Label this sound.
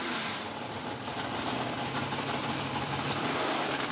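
race car engine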